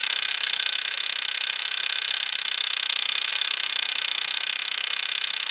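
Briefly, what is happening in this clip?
Simplex 4263 coded fire alarm pull station running its code-wheel mechanism: a steady mechanical whir as the motor-driven code wheel turns through another round of its code.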